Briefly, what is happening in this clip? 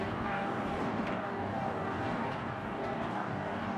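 Komatsu PC1250-8 excavator's six-cylinder diesel engine running steadily under load, with a steady hydraulic whine as the high-reach demolition boom works the attachment. A few faint cracks and knocks of breaking concrete come through now and then.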